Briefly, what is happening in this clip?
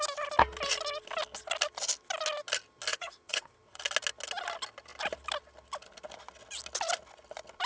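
Small plastic toy figures clicking and rattling against one another and a metal tin as a hand scoops them up and drops them into the bin of a miniature claw machine: an uneven run of light clicks and clatters.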